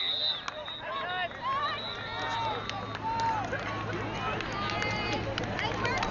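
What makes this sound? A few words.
air horn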